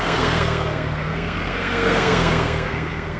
Ln., Qingnian Rd., Tainan City - In the vicinity of the tracks
In the vicinity of the tracks, Traffic sound, Train traveling through
Zoom H2n MS+XY
Tainan City, Taiwan, 31 January 2017, 13:54